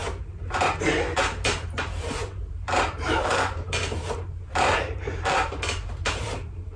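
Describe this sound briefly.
A man breathing hard during a set of dumbbell pullover crunches.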